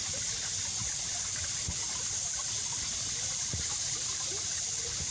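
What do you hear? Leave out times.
Shallow creek water trickling over gravel, a faint, steady high hiss.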